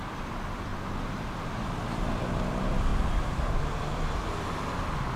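Tram running along its line: a steady rumble of wheels on rails with a low traction-motor hum that shifts slightly in pitch.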